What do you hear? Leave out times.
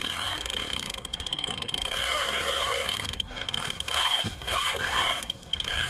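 Drag of a large spinning reel giving line with a steady high whine as a hooked white sturgeon pulls hard, broken briefly a few times.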